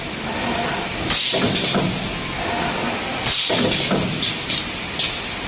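Automatic wire-forming machine making spider-strainer star frames, running with a steady mechanical hum. It gives hissing, clacking strokes as it indexes and places the wires: two longer ones about two seconds apart, then quicker, sharper clacks near the end.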